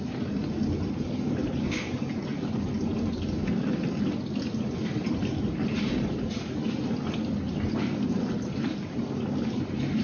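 Ariston dishwasher running its built-in test programme: a steady low rush of water moving inside the tub, with a few brighter splashes.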